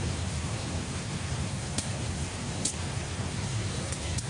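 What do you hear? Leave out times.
Steady hiss of rain, with short sharp clicks and knocks now and then as split sticks of wood are stacked by hand.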